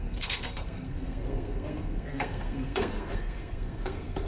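Dishes and serving utensils clinking at a breakfast buffet: a handful of sharp separate clinks, the loudest about three seconds in.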